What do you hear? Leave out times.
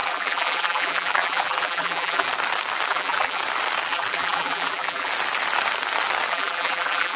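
Steady rain, a dense, even patter and hiss.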